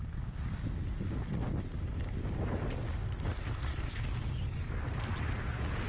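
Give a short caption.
Heavy wind buffeting on the camera microphone while riding down a ski slope at speed: a loud, steady, deep rumble with a rough hiss of air and snow over it.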